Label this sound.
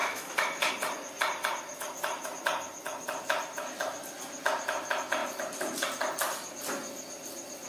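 knocking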